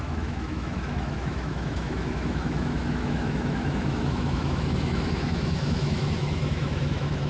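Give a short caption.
Diesel-electric locomotive engine running with a steady low drone.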